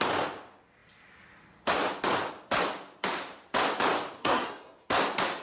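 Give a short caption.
Semi-automatic pistol shots echoing in an indoor range, each a sharp crack with a ringing tail.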